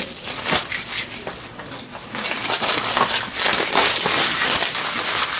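Crinkling and rustling of plastic packaging with scattered clicks as a Blu-ray case is handled and unwrapped, busier from about two and a half seconds in.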